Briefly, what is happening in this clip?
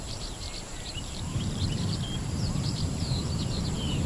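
Edited jungle-ruins ambience.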